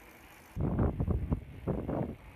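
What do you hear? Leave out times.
Wind rumbling on a phone's microphone while riding a bicycle along a tarmac lane.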